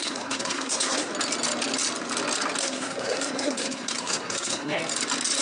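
Kimber Kable three-wire braiding machine running, its wire spool carriers circling with a fast, steady mechanical rattle of gears and moving parts.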